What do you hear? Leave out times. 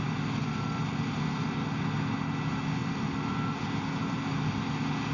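New Holland combine harvester running steadily under load as it cuts barley, a constant engine and machinery drone.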